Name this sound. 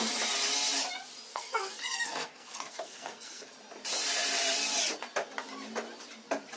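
cordless screwdriver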